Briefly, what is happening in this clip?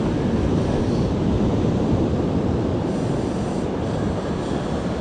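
Ocean surf breaking and washing up a sandy beach: a steady, unbroken rush of waves.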